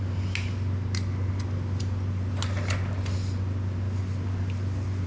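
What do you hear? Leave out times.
A steady low mechanical hum throughout, with a few light clicks and taps as a plastic part and a small tool are handled.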